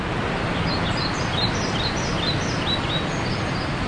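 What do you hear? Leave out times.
Outdoor nature ambience fading in: birds chirping and giving a quick trill over a steady rushing noise, with a faint, regular high ticking.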